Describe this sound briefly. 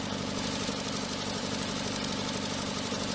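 Garden tractor engine running at a steady, even speed.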